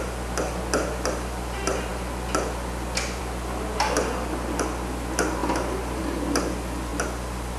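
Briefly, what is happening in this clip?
Pen tip tapping and scratching on an interactive board while words are handwritten on it.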